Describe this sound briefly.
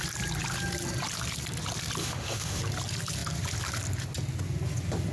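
Watery sand-cement slurry sloshing and splashing in a plastic tub as a sand-cement block is dunked and hands stir around it.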